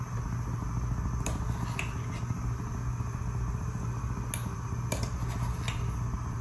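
A few light clicks of a steel spoon against a pan as ground spice powder is tipped into water heating on a gas stove, the sharpest just past halfway, over a faint steady low hum.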